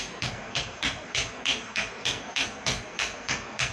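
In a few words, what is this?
footsteps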